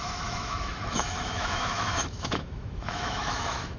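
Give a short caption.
Radio-controlled crawler truck's 19-turn electric motor and gear reduction unit whining as it climbs over rocks, rising and falling with the throttle.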